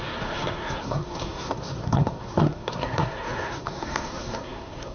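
Folded paper airplane being pressed and creased by hand against a wooden table: faint paper rustling with a few short, crisp crackles between about two and four seconds in.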